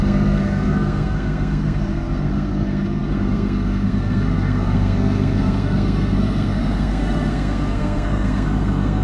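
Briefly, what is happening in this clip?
Kubota B26 compact tractor's three-cylinder diesel engine running steadily while the tractor drives.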